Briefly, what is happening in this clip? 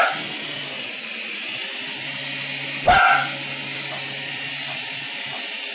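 A small dog barking sharply at a toy RC helicopter.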